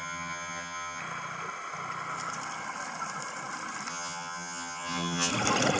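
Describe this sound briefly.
Scuba diver breathing through a regulator underwater.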